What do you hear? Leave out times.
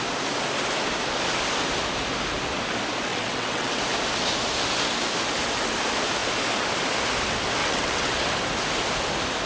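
Steady rush of rough surf and wind over choppy open water.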